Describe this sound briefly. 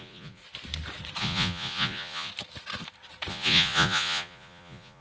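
Cardboard box handling.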